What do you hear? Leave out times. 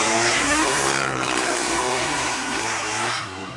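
Yamaha Raptor sport ATV's single-cylinder engine revving up and down as it is ridden through snow, with repeated surges of acceleration.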